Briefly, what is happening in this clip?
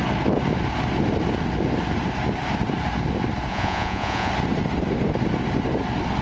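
KOBELCO crawler excavator's diesel engine running steadily under load as it digs and swings soil into a dump truck, a thin steady whine over the engine hum, with a few faint knocks.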